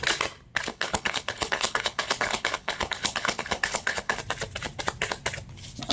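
A deck of tarot cards being shuffled by hand: a rapid run of card-on-card flicks with a short break a little under half a second in, thinning out near the end.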